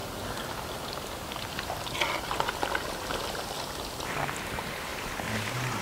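Chicken pieces deep-frying in hot oil in an iron kadai: a faint, steady sizzle with a few soft crackles.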